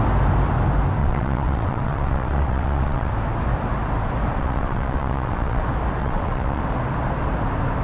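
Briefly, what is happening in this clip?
Steady rush of Interstate 5 freeway traffic, an even din of tyres and engines.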